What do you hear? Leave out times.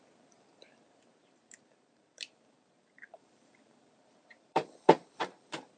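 Sharp clicks and knocks of eggs and a saucepan being handled on a portable gas stove.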